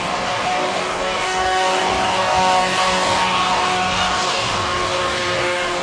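RC speedboat's 775 brushed electric motor running at speed, a steady high whine with a hiss beneath it as the hull planes across the water.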